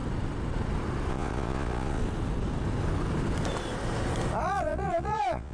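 Riding noise from a moving Royal Enfield Classic 350 motorcycle: wind rushing over the microphone over the low running of its single-cylinder engine and the tyres on the road. A man's voice calls out briefly near the end.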